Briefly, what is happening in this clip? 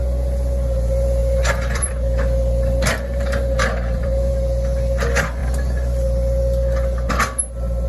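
Hitachi ZX110 excavator's diesel engine running under load with a steady hum, with scattered short knocks and scrapes as the bucket tears into grass and soil.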